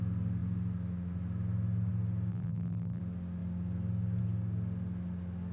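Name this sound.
mechanical hum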